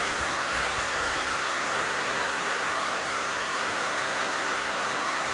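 Steady, even hiss of outdoor background noise, strongest in the middle pitches, with no bird calls.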